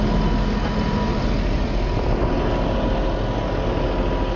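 Tractor diesel engine running steadily, with a thin steady whine alongside it.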